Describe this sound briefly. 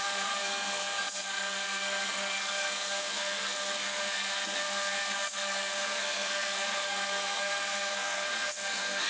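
OTT Tornado edge banding machine running: a steady multi-tone motor whine over a loud hiss.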